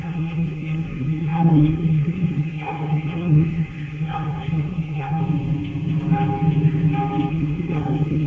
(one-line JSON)
{"title": "Sabaldauskai, Lithuania, an empty tank", "date": "2013-09-29 14:50:00", "description": "big empty metallic tank found in the meadow...the metal catches distant dog's bark", "latitude": "55.46", "longitude": "25.60", "altitude": "123", "timezone": "Europe/Vilnius"}